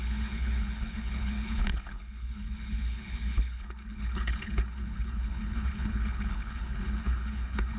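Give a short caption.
Wind and road noise on a camera mounted low on a moving handbike.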